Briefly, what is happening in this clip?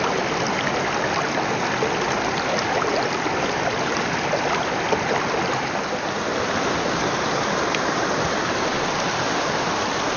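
Small rocky mountain creek rushing over stones and riffles: a steady, even water sound.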